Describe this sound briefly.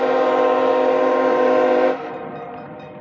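Diesel locomotive air horn sounding one long blast for a level crossing, a chord of several tones.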